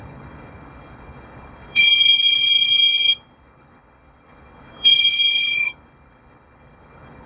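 Anti-theft alarm's piezo buzzer sounding two steady, high-pitched beeps: one about a second and a half long, then a shorter one. The alarm is set off by separating the two halves of its magnetic door-contact sensor.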